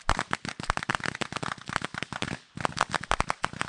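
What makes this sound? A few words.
fireworks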